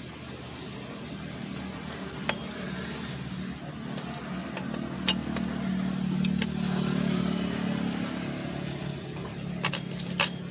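Sharp metallic clicks and taps of a hand wrench on the crankcase bolts of a Honda EP1000 generator engine as they are undone, about six scattered clicks over a low steady hum that swells in the middle.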